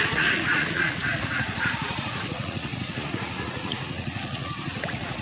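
Ducks quacking in a quick series of calls over about the first two seconds, over a steady low rumble.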